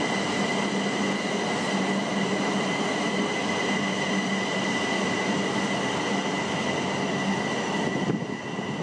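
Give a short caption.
A Metro subway train passing at close range in a tunnel: a dense, steady rush of wheels on rail with several steady high-pitched tones above it, and a couple of sharp clicks.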